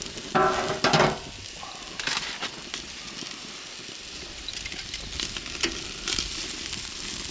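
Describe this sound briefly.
Thick steak sizzling on a small portable grill's grate, with scattered sharp crackles and clicks as fat drips into the fire and flares up and the steak is handled with metal tongs.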